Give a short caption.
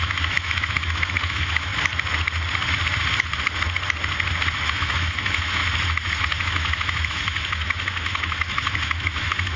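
An engine running steadily at a constant speed, with a low drone and a steady hiss over it.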